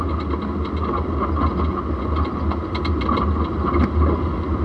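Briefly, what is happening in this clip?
Jeep driving, heard up close at the front axle: a steady rumble of tyres and running gear with frequent small knocks and rattles, getting gradually louder.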